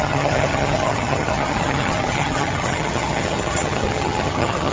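Truck engine idling steadily with a low, rapid rumble.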